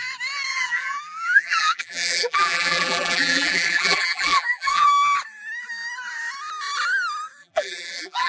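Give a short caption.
A voice screaming and shrieking in high-pitched, wavering bursts with short breaks, starting with a laugh.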